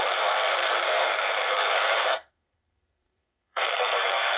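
Radio scanner's speaker giving two bursts of FM radio static on a railway channel: the first about two and a half seconds long, the second about a second long near the end. Each cuts off abruptly as the squelch closes.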